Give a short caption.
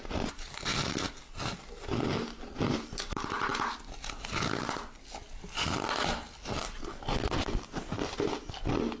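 Close-miked biting and chewing of ice coated in matcha powder: dense crunching and crackling.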